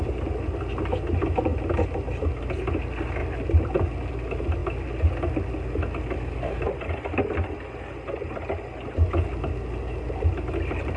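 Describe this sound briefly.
Kitchen faucet running into the sink while plastic cups, a tumbler and a bowl are rinsed and scrubbed by hand, with frequent light knocks and clatters of the dishes against each other and the sink.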